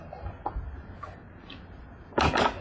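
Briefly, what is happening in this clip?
Baseball cards and pack wrappers being handled.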